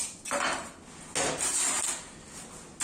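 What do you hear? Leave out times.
Metal craft tools and a steel ruler clinking and knocking on the work table as foam-board cut-outs are handled: a few separate short knocks and clicks.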